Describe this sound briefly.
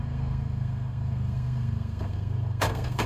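An engine idling with a steady low rumble.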